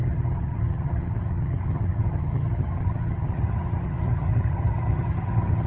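Low, steady rumble of an approaching CSX train's diesel locomotive still some distance down the track.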